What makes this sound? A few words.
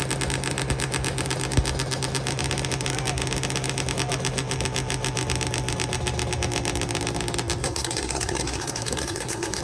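motorcycle engine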